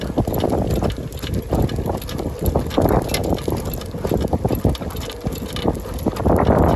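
Wind buffeting the microphone over the rumble of a sacco dog cart's wheels rolling on an asphalt path, with frequent light clicks and knocks.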